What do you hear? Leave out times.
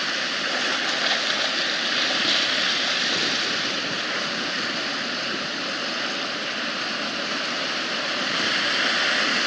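Rough sea surf breaking and churning against a rocky shore: a continuous rushing wash.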